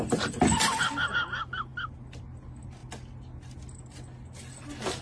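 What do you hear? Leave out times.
A cat scrambling and pouncing after a feather wand toy on a wooden floor.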